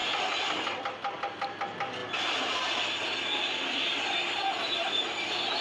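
Caterpillar D9R crawler bulldozer on the move, its steel track chain squealing and clanking over the steady run of its diesel engine. About a second in, a quick run of sharp, evenly spaced clanks lasts about a second.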